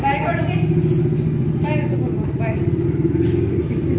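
Indistinct voices of several people talking in short snatches over a steady low rumble.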